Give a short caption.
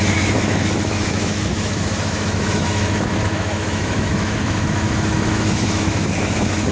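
Motorboat outboard engine running steadily at planing speed, its drone holding an even pitch, with wind noise on the microphone.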